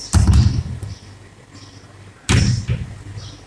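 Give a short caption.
Plastic bowls, lids and bottles handled on a stone counter: sharp clicks and knocks.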